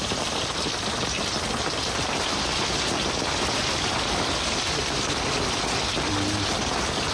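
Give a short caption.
Steady heavy rain falling on the fabric of an inflatable tent, heard from inside the tent.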